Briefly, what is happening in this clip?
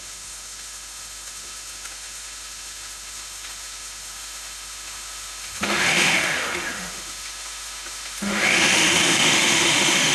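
Chicken pieces sizzling in a nonstick wok while a wooden spoon stirs them, scraping and knocking against the pan in a run of sharp clicks, some with a short ringing note.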